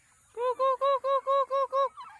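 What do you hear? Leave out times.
Domestic turkeys gobbling.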